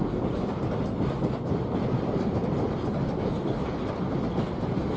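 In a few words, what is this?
train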